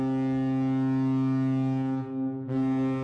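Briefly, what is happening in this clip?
Vegas Golden Knights goal horn.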